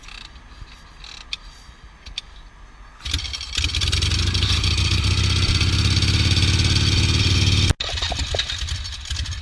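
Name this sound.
motorcycle engine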